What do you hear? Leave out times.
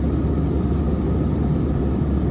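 Steady low rumble of an Airbus A321-200's CFM56 engines and airflow, heard from inside the passenger cabin. It holds constant, with no rise or fall in power.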